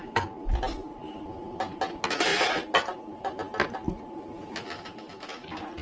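Small plastic toys, LEGO figures and toy animals, being handled and set down on a table: scattered light clicks and taps, with a brief rustle about two and a half seconds in.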